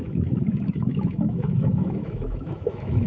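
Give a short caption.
Swimming-pool water heard through a submerged camera microphone: a muffled, dull rumble and churning of water stirred by swimmers.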